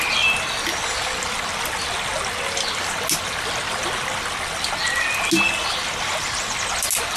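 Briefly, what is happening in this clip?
Plastic building bricks clicking and knocking as they are handled and pressed together.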